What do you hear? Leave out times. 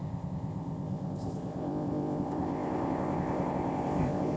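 Narrow-gauge diesel locomotive approaching and passing, its engine running with a steady low drone that grows louder as it nears, over rising wheel-on-rail noise.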